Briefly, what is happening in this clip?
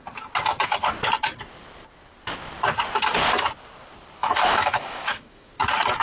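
Typing on a computer keyboard.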